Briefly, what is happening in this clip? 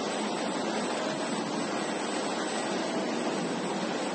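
Steady machinery din of a running potato chips production line: an even, loud rushing noise with a faint high whine over it.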